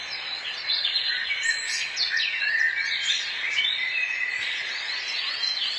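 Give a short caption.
A forest chorus of many songbirds singing and chirping at once, with their calls overlapping continuously.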